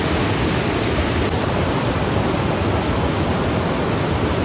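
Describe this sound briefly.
Fast mountain river rushing over boulders in white-water rapids: a loud, steady noise of churning water.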